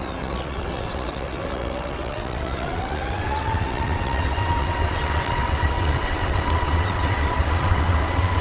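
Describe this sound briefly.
Airbus A321neo jet engines running.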